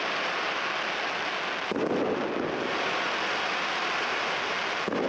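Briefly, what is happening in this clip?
Professional fireworks display.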